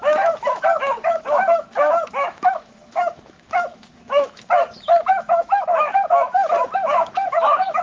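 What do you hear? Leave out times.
A pack of beagles in full cry on a rabbit's trail.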